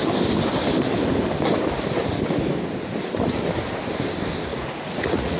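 Snowboard sliding through snow, a steady rushing hiss, with a few sharp knocks along the way.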